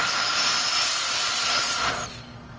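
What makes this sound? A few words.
metal lathe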